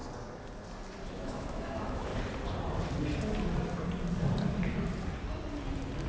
Kimyoung Lava Cave - Kimyoung Lava Cave and Manjanggul Lava Cave
Jeju Island has a series of remarkable lava tube caves. Manjanggul Cave is open to the public and people enjoy the fascinating resonance of the space by vocalising while exploring the tunnels extent. Nearby Kimyoung Cave is not open to the public...and proved a great place to enjoy the rich sonic textures of the underworld.